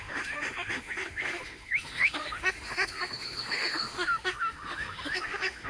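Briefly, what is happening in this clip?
A flock of ducks calling on the water.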